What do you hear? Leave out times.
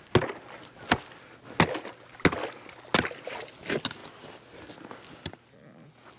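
Hatchet chopping at ice over a trap hole.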